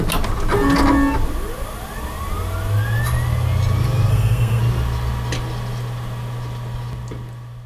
Sound effects > Objects / House appliances
PC startup
Turning on a PC. Significantly shortened (with fade out) from the original source.
pc, startup